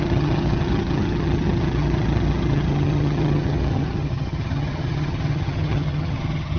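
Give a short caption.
Honda HSS928 two-stage tracked snowblower's 270 cc single-cylinder engine running steadily under load while its auger and impeller churn and throw heavy wet snow, slush and ice without clogging.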